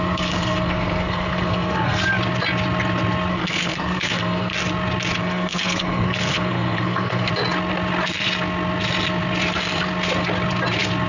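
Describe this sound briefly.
Scattered short clicks and crackles from work on a steel pipe railing frame, over a steady low hum.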